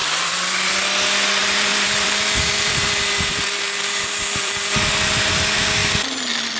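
Electric angle grinder switched on, spinning up at once and running at full speed with a loud, steady whine. The sound changes abruptly and gets a little quieter about six seconds in.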